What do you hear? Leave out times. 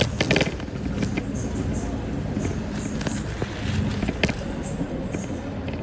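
City bus driving, heard from inside: a steady low rumble of engine and road noise, with frequent clicks and rattles from the bus's interior fittings.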